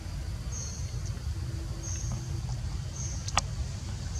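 An insect calling in short, high, evenly spaced buzzes, a little more than one a second, over a steady low rumble. A single sharp click comes about three and a half seconds in.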